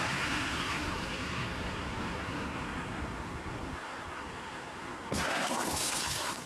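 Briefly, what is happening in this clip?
Black powder charges going off on the ground.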